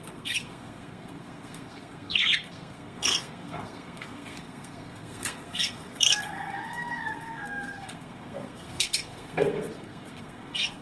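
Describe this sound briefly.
Budgerigars chirping: a dozen or so short, sharp high calls at irregular intervals.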